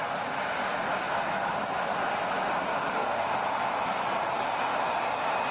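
Jet engines of an Airbus A320-family airliner running at high power on the runway as it starts its take-off roll: a steady, loud roar that grows a little louder near the end.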